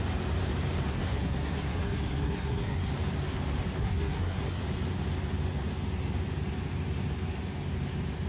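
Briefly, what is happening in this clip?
Kubota ER470 combine harvester running as it cuts standing rice: a steady drone of its diesel engine and machinery, fading slightly as it moves away.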